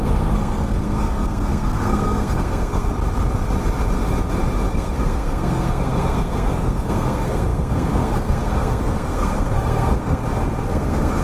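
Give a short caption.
Yamaha R15M's 155 cc single-cylinder engine accelerating through the gears.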